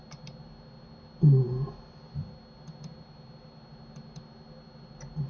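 Computer mouse clicks, mostly in quick pairs like double-clicks, repeated a few times. About one and a half seconds in there is a single short, low sound that is louder than the clicks.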